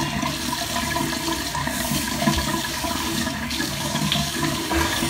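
Water running steadily from a bathroom tap into the sink.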